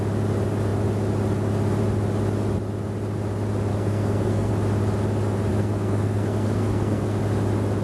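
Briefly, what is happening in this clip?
A wooden riverboat's engine running steadily under way, a loud, unchanging drone with a strong low hum.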